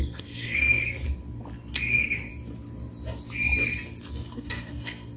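Short high chirping animal calls, four of them at uneven spacing, each about half a second long, with a sharp click between them.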